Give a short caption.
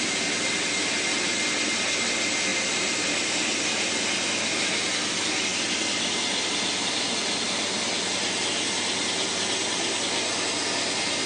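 Rotovac rotary carpet extractor running as its spinning head scrubs and vacuums the carpet, a steady suction hiss and machine drone.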